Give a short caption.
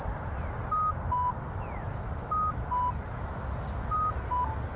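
Accessible pedestrian signal push button.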